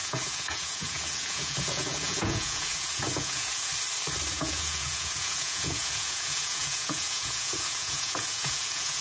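Carrot strips sizzling in hot oil in a frying pan, stirred with a wooden spatula that knocks and scrapes against the pan about once a second, the loudest knock a little under two and a half seconds in.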